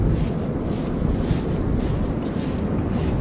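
Wind buffeting the microphone: a steady low rumble that swells and dips slightly.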